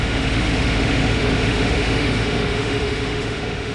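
A steady low rumbling hum with a single held mid-pitched tone running through it, like an idling motor.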